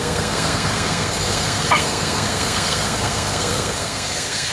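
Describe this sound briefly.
A handheld straight grinder with a small wheel grinding a metal part.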